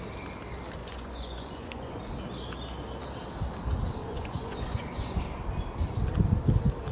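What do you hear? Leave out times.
Outdoor garden ambience with small birds chirping and trilling in short repeated phrases.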